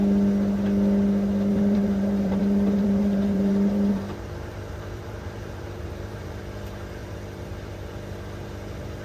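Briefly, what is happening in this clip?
Whirlpool AWM1860 washing machine's motor turning the drum in its drain-and-rinse stage, in bursts.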